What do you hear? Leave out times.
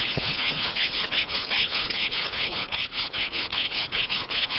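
Sandpaper being rubbed by hand over a wooden chair frame: quick, repeated back-and-forth scratching strokes, in several short stretches.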